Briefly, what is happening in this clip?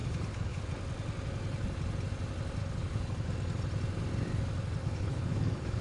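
Motorcycle engine running at low parking-lot speeds, heard from a camera on the bike itself.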